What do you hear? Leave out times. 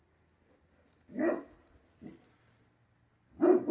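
A dog barking, seemingly at animals prowling in the dark.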